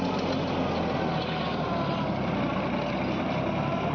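New Holland 3630 tractor's diesel engine working under steady load as it drives a rotavator, with the tiller blades churning through grassy soil: a continuous, even mechanical din.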